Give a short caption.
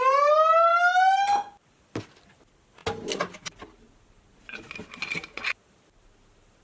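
Plastic clicks and knocks from a toy ride-on fire truck being put together.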